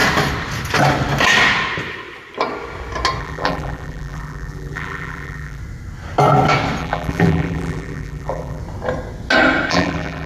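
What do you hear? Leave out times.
Scattered knocks and clatters.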